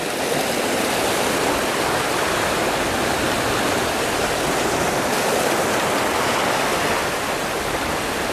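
Ocean surf washing and churning around shoreline rocks: a steady rushing that eases slightly near the end.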